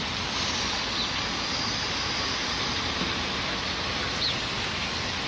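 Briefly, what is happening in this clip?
Steady hiss of road traffic, with a few faint short clicks and two brief high chirps.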